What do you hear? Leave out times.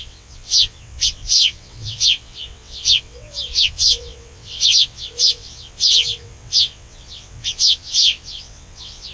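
House sparrows chirping.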